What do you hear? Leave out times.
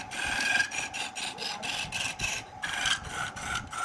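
Wood lathe spinning a workpiece while a hand-held turning tool cuts into it: a steady rasping scrape with rapid ticking over the lathe's steady hum.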